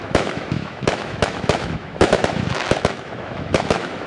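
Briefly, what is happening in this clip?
Fireworks barrage.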